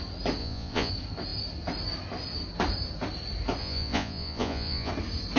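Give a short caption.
Jump-rope skipping on a concrete floor.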